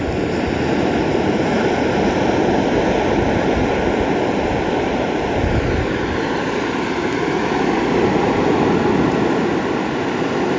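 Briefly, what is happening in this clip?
Ocean surf breaking and washing up the beach.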